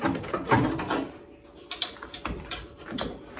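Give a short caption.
Rubber roof-rail weatherstrip on a 1969 Dodge Charger being pressed and worked by hand into its tight metal channel.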